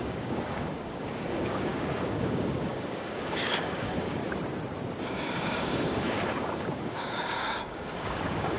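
Rushing river water, a steady rush, with wind buffeting the microphone.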